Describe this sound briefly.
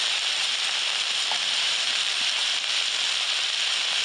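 Chicken pieces sizzling steadily in a hot grill pan over a fire, with scattered faint pops.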